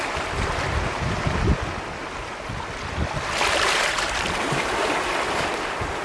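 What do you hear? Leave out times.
Small Baltic Sea waves washing in over a pebble beach, the water hissing and lapping among the stones.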